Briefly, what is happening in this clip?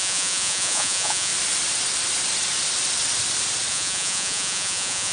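Backyard snow gun on a pole spraying a plume, its nozzle giving a steady high hiss.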